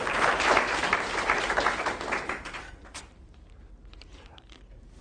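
Audience applauding, the clapping fading out about three seconds in, followed by low room tone with a few faint clicks.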